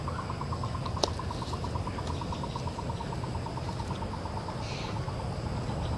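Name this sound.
insects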